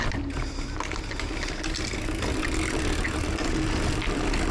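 Mountain bike rolling over paving stones: a steady tyre rumble with scattered clicks and rattles from the bike. It cuts off suddenly near the end.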